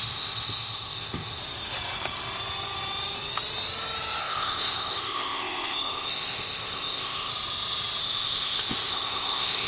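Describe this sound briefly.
Electric E-flite Blade CP RC helicopter whining, its motor and rotor pitch wavering up and down, growing gradually louder.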